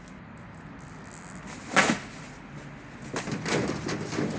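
Knocking from timber construction work: one sharp knock about two seconds in, then a run of lighter, irregular knocks and clatter.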